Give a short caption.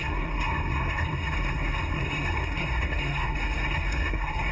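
Motorcycle riding on wet pavement, heard from low on the front fork: the engine runs under a heavy low rumble of wind and road noise.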